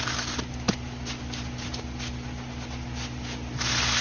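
Sand being sifted through a window-screen mesh into a plastic-lined trash can: a scratchy rustle with a few small ticks, growing louder near the end, over a steady low hum.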